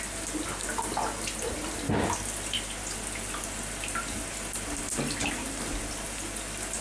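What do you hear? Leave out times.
Shower water running and pattering onto a plastic shower tray, a steady hiss with many small scattered drip ticks.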